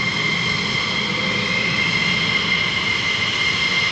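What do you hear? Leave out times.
F-16 Fighting Falcon jet engines running with a steady, high-pitched whine and its overtones.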